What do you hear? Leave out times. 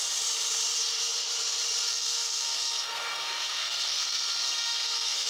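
Large sawmill band saw ripping lengthwise through a log fed by hand along the table. A few knocks come first.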